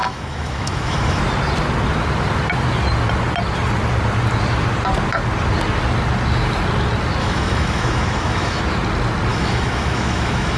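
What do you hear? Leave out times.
A steady low outdoor rumble, with a few sharp knocks of a wooden serving spoon against the dishes.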